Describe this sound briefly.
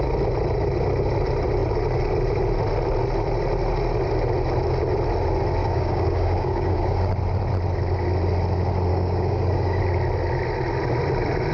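Racing kart engine running hard, heard from a camera mounted on the kart, loud and unbroken. The revs rise and fall as the kart accelerates out of corners and slows for them.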